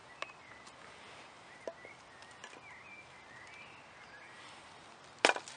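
Fixed-blade outdoor knife working dead wood: mostly quiet, with faint bird chirps and a few small ticks, then a sharp knock of the blade into the log about five and a half seconds in and another right at the end.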